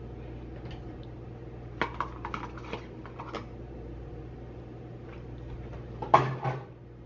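Kitchen dishes and utensils clattering: a run of light clinks and taps about one and a half seconds in, then a louder clatter near the end, over a steady low hum.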